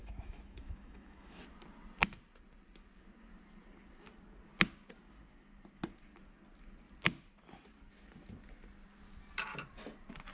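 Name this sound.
staple gun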